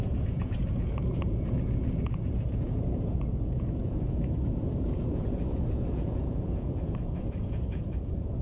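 Cabin noise of an airliner on its landing rollout just after touchdown, ground spoilers raised: a steady low rumble of engines, wheels on the runway and airflow that eases slightly near the end as the plane slows.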